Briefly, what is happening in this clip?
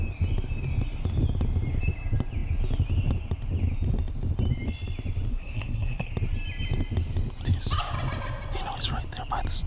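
Wild turkey gobbling again and again from the roost, one gobble after another, over a steady low rumble.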